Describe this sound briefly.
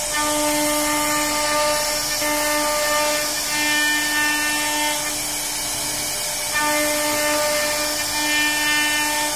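CNC router spindle running at speed, its bit carving grooves and recesses into a solid wooden door panel. A steady high hiss runs throughout.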